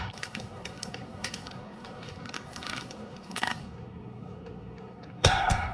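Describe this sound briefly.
Kitchenware being handled: a few sharp knocks and thumps.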